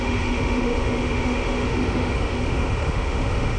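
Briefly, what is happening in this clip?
A mountain bike rolling on a dirt trail: steady tyre rumble and hum, with wind rumbling on the microphone.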